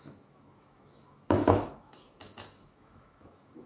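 A short rustle, then a few light knocks as a bowl of rice is set down on the dining table.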